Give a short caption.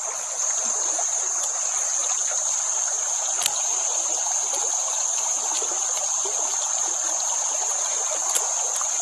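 Steady high-pitched drone of insects, over a constant wash of running stream water, with a few faint isolated clicks.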